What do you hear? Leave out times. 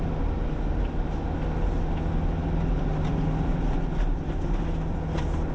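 Steady low drone of a Mitsubishi Pajero Sport driving on a snow-covered road, its engine and tyre noise heard from inside the cabin.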